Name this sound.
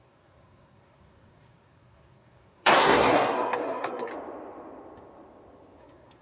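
pistol shot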